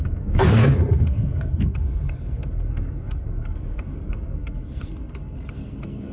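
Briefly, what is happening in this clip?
Road and engine rumble inside a car driving on a snow-covered street.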